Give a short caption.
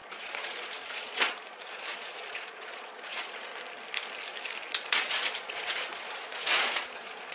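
Plastic packaging crinkling and crackling as hands unwrap a clothing parcel.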